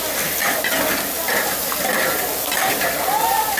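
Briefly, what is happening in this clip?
Several cooks stir-frying vegetables in large iron woks with long metal spatulas.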